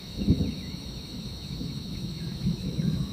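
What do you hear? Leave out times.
Night insects trilling in a steady high chorus.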